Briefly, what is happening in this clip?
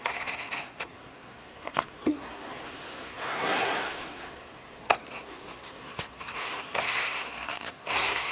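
Blade mCX2 micro coaxial RC helicopter's electric motors spinning its rotors up in short bursts while it sits on the table: a soft airy whirring that comes and goes.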